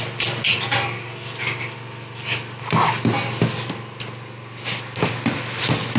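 A baby's bare feet kicking and tapping on a tiled floor: irregular sharp taps in small clusters, over a low steady hum.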